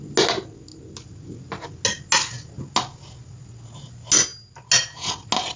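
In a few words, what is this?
dishes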